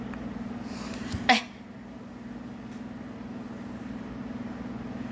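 A woman's single short, sharp vocal 'eh' about a second in, falling quickly in pitch, over a steady low hum in the room.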